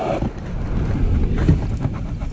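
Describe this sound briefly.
Kayak working its way into mangrove roots.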